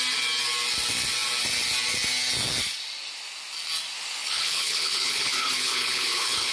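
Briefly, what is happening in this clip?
Handheld angle grinder cutting into a perforated metal 50x50 cable tray.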